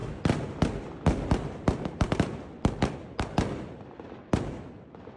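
Firecrackers going off on the ground in a rapid, irregular run of sharp bangs, a few a second. The bangs thin out, with a last loud one near the end, then fade away.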